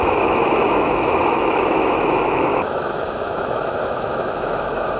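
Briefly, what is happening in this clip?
Steady roar of a PT-1 petrol pressure stove's burner heating a pot of boiling water.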